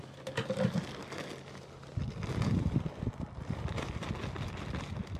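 Landscape fabric liner and potting soil in a hayrack planter basket being handled, an irregular rustling and crunching that grows louder and busier about two seconds in.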